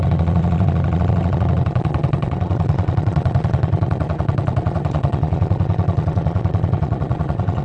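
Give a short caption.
Janome embroidery machine starting up.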